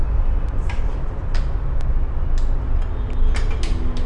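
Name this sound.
steamer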